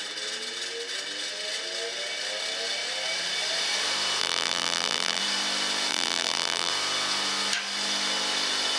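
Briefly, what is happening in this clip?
Homemade disc sander driven by a 1.6 hp electric lawn mower motor starting up. After a few knocks.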